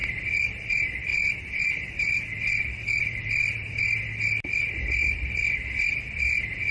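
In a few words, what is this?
cricket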